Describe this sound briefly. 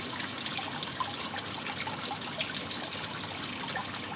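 Aquarium water trickling steadily, with faint small clicks scattered through it.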